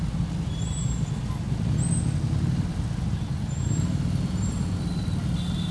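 A group of large cruiser motorcycles running at low speed, a steady low engine rumble.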